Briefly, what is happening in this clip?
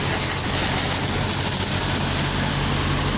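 Engine of a pavement-washing machine running steadily while its water spray hisses onto the paving.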